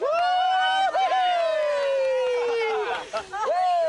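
Team cheering a contestant out: one long, high shout held for over two seconds and slowly falling in pitch, then more shouting near the end.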